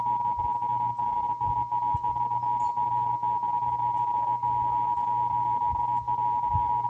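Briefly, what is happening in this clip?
Emergency Alert System tones played through a TV speaker.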